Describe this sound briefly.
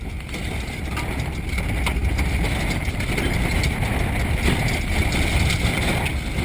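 Off-road trophy truck driving fast over a dirt road, heard from inside the cab: the engine's steady low rumble mixed with road and wind noise. Sharp knocks and rattles come from the body and suspension over the rough surface.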